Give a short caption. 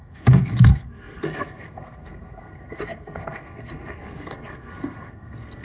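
Screwdriver working screws out of a wooden batten that holds a boat's battery in its box, with scraping and small clicks.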